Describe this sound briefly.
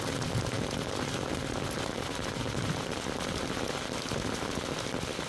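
Heavy monsoon rain pouring steadily onto a wet paved road and plants, a dense, even hiss of drops that holds without letup.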